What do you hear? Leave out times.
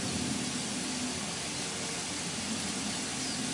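Cube steaks sizzling steadily in their grease on a hot flat-top griddle: a constant frying hiss.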